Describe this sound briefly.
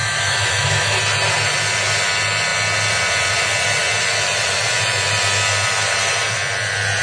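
Electric angle grinder running steadily with a grey abrasive wheel pressed against a turning chrome hydraulic cylinder rod: an even motor whine with a low hum underneath.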